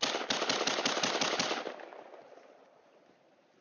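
Colt 6920 AR-15 carbine firing a rapid semi-automatic string of about ten 5.56 mm shots in a second and a half, the reports echoing away afterwards. The rifle cycles through the string despite slush frozen into its ejection port overnight.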